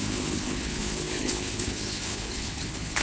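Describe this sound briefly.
A motor engine running with a steady low hum that slowly fades.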